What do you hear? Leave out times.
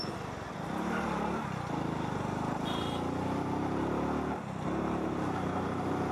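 Several motorcycle engines running steadily on the move.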